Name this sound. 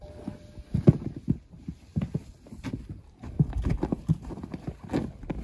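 horse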